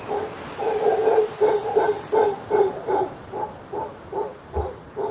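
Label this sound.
howler monkey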